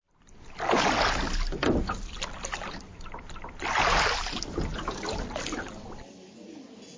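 Water splashing and washing in two swells about three seconds apart, with small splashy ticks, then a sudden drop to a faint background about five and a half seconds in.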